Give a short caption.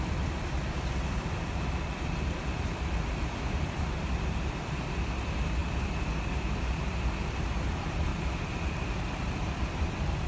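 Steady rain hissing on wet pavement over a continuous low rumble of idling buses and traffic, with no single event standing out.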